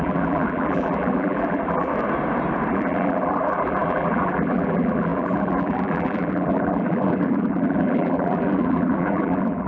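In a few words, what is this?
jet engine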